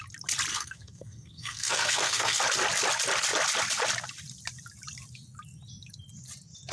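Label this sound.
water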